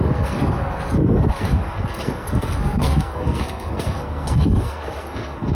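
Horse's hooves on a sand arena: soft, irregular low thuds, with two louder low thumps, one just over a second in and one near five seconds in.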